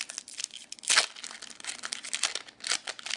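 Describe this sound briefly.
A foil trading-card booster pack wrapper being torn open and crinkled by hand.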